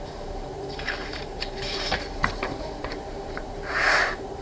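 Pages of a paper picture book being turned and handled: faint rustles and small clicks, then a brief louder paper swish about four seconds in.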